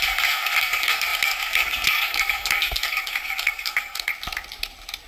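Audience applauding, a dense patter of hand claps that thins out and fades toward the end.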